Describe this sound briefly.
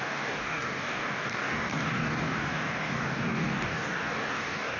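Steady background hiss.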